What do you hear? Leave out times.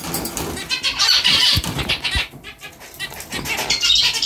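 Zebra finches chirping and singing.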